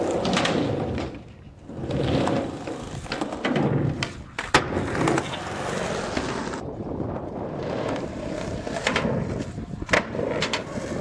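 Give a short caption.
Skateboard wheels rolling on a skatepark's concrete, broken by a series of sharp tail pops and clacking board landings from tricks.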